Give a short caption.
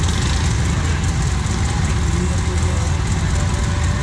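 ATV engine idling steadily, a low, even rumble with no revving, with faint distant voices.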